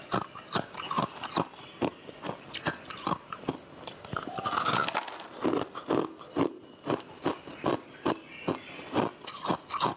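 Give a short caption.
Hard ice being bitten and crunched between the teeth, picked up close on a clip-on microphone.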